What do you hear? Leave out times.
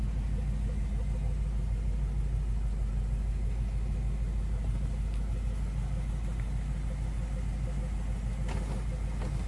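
1959 Ford Thunderbird's V8 engine idling steadily, heard from inside the cabin as a constant low rumble.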